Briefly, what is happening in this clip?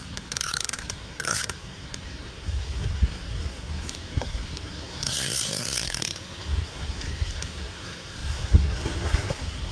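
Fishing reel cranked in repeated short spurts with a whirring, ratcheting sound while reeling in a hooked catfish under load.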